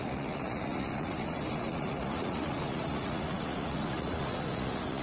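Water pouring over a long stone weir and splashing into the pool below: a steady, even rush of falling water.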